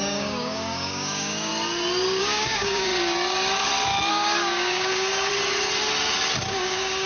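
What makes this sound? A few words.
car engine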